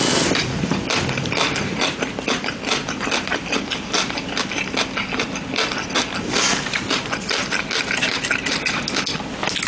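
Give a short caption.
A person chewing a crunchy bite of yellow pickled radish (danmuji), close to the microphone.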